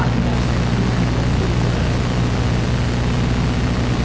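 A steady low hum runs throughout, with faint distant speech just at the start.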